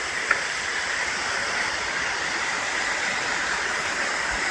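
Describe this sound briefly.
Steady rush of a waterfall heard at a distance, an even hiss of falling water.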